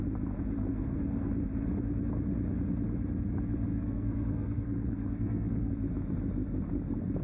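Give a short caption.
Motorcycle engine running steadily while the bike rides down a gravel track, with the noise of the ride mixed in.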